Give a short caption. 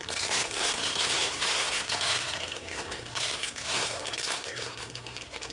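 A chocolate chip bag crinkling as it is handled and reached into: a dense run of rustles that starts suddenly and keeps on.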